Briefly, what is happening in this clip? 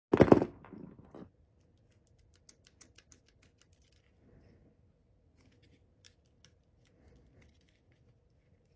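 Handling noise from a HomePod mini's speaker assembly and its cables being worked by hand.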